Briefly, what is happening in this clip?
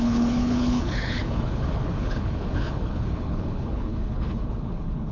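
Porsche 911 Turbo's flat-six engine accelerating hard through the gears.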